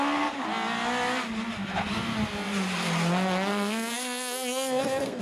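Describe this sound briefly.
Rally cars at full speed, engines revving hard and falling back at each gear change, several cars passing one after another.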